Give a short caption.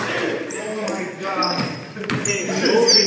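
Basketball bouncing on a hardwood gym floor during play.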